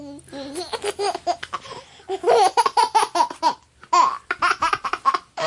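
High-pitched human laughter, likely a young child's, in several quick runs of giggling pulses with short breaks between them.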